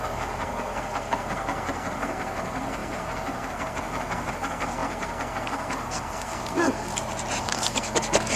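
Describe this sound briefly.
German Shepherd mother panting steadily with her newborn litter nursing.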